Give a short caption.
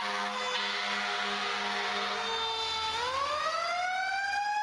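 A fire rescue truck's siren wailing as the truck approaches and passes.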